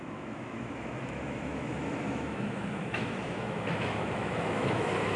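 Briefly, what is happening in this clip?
A train running past, its rumble and wheel noise growing steadily louder.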